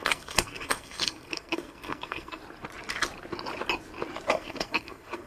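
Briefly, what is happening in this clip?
A person biting into and chewing sausage, with many short, irregular clicks and wet mouth sounds.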